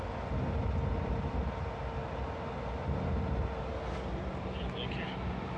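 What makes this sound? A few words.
van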